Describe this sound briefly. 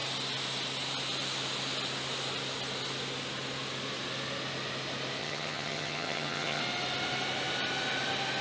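Boeing B-52 jet engines starting: a steady low hum.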